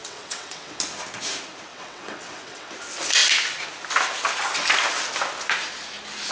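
Sheets of printer paper taped together into a pattern being lifted and handled, rustling and crackling, loudest about halfway through. A few light taps and rustles come before.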